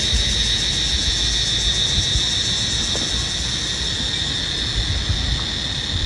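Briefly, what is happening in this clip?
Steady, high-pitched chorus of insects, an even unbroken drone.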